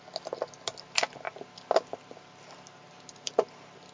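Scattered small clicks and rattles of plastic connectors and wires being handled: a LiPo battery's leads being plugged into an ISDT Q8 Plus hobby charger, with clicks from the charger's button.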